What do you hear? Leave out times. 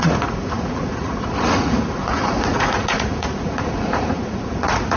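Light clicks and rustles of beaded metal craft wire being twisted by hand, with small beads ticking against each other and the wire. The clicks are irregular, a few sharper ticks standing out.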